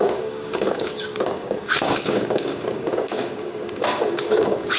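Metal Storm Pegasus Beyblade tops spinning and scraping across a plastic stadium floor with a steady whir, broken by several sharp clacks as they strike each other and the wall.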